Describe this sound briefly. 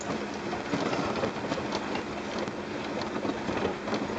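A 4x4's engine and tyres on a stony desert track, heard from inside the cabin: a steady low hum with scattered small knocks and rattles.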